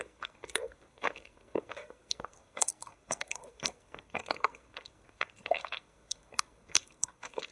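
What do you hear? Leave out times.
Close-miked biting and chewing of raw honeycomb, wax cap and comb. It makes a dense, irregular run of small crackling crunches and wet clicks.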